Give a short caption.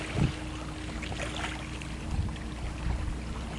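Small waves lapping and slapping against a kayak hull, with irregular splashes and knocks, over a steady low rumble of wind on the microphone and a faint steady hum.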